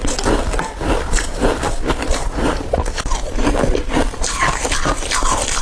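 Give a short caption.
A person biting and chewing frozen ice coated in powder: a steady run of sharp crunches and crackles as the ice cracks between the teeth.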